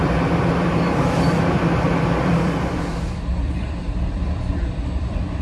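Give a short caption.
Diesel locomotive of an NJ Transit train running, a steady low hum over a broad rumble.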